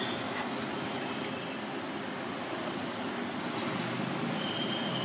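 Steady rumble and hiss of street traffic, with a thin high squeal starting about four and a half seconds in.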